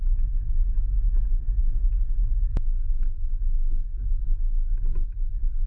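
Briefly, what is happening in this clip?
Strong wind near a tornado buffeting the microphone: a loud, gusty low rumble that surges and eases.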